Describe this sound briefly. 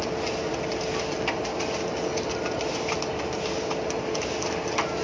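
German Beauty Homer pigeons pecking grain from a plastic feeder: scattered faint taps over a steady background hum.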